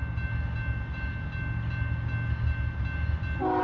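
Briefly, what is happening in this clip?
A Nathan Airchime K5HL locomotive horn sounds the grade-crossing signal: long, long, short, long, a chord of several tones.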